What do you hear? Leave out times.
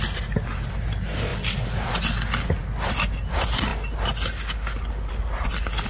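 A small hand digging tool scraping and chopping into dry, stony soil to lift potatoes, in an irregular run of gritty scrapes with soil and pebbles crunching.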